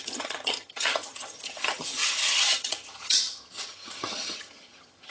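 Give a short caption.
The opened casing of a Parkside PISG 120 D5 inverter welder, plastic front panel and metal chassis, being handled and turned over on a wooden table: a string of irregular clicks and knocks.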